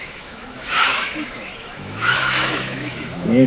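Electric 1:10 RC touring cars passing on the track, two swells of tyre hiss with brief high-pitched motor whines that glide in pitch as the cars go by, about half a second in and again about halfway through. A man's commentary voice comes in near the end.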